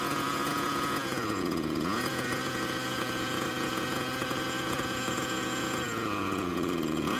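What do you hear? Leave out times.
Nitro glow engine of a T-Rex 700N RC helicopter running on the ground, a high buzzing engine note.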